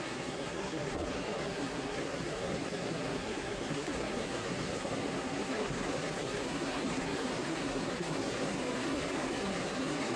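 Water rushing and splashing down a small rocky cascade close by, a steady noise with one brief click about a second in.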